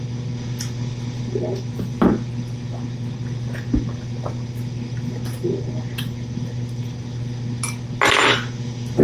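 Tableware handled during a meal: scattered light clinks and taps of plates and utensils, with two louder clattering noises near the end.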